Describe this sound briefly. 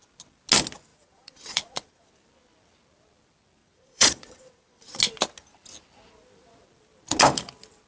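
Spring-loaded desoldering pump (solder sucker) snapping over and over as it is worked on solder joints.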